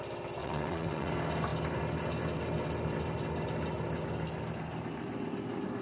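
LG washer dryer combo in its high-speed final spin: the drum and its rotor turn fast with a steady hum, wringing the last water out of the load. The hum steps up a little about half a second in.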